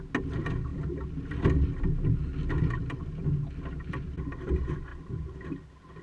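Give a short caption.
Water splashing and slapping against the hull of a small wooden Optimist sailing dinghy under way, heard from on board, with a low rumble of wind on the microphone.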